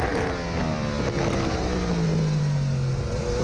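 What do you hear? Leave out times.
Yamaha R1's crossplane inline-four racing engine heard from on board at full speed.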